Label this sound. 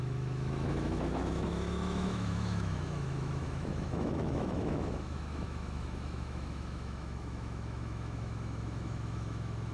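motorcycle engine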